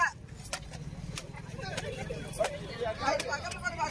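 Glass liquor bottles smashing on the ground: a string of sharp cracks at uneven intervals, over a steady low rumble, with crowd voices building from about halfway.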